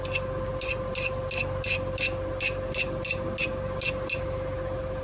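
A small hand-held sharpener drawn in quick, short strokes across the edge of a wood-lathe chisel at about 45 degrees, honing it: about a dozen light scrapes, roughly three a second, stopping about four seconds in.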